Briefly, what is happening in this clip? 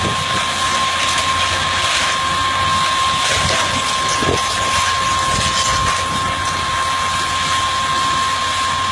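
Demolition machinery running steadily, with a low rumble and a constant high-pitched whine.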